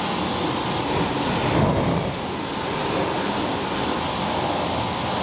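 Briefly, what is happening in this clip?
Pressure washer spraying a jet of water onto a car's wheel and tyre.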